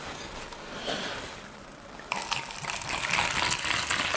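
Fruit wine poured from a glass bottle into a plastic cup. The trickle starts about halfway through and grows louder toward the end.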